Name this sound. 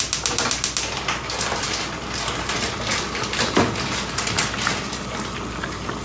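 gas stove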